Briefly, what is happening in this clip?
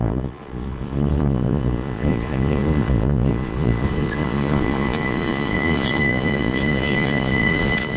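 Southern Class 377 Electrostar electric multiple unit running along the platform, a steady rumble of wheels on rail with a high-pitched whine made of several held tones above it.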